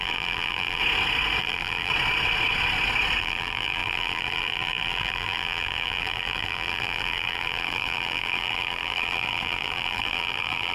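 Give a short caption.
Model Class 24 diesel locomotive running steadily along the track, heard close from a camera riding on it: an even drone with a hiss, with no change in pace.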